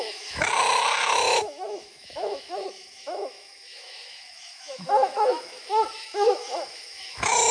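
Coonhound barking treed: a run of short, repeated chop barks at the tree where it holds a raccoon, with two louder rough bursts about a second long, one near the start and one near the end.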